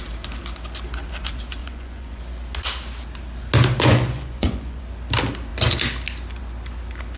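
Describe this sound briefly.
Hands working a grosgrain ribbon bow on a metal duck-bill hair clip: irregular sharp clicks and taps spread through, with soft rustling of the ribbon between them.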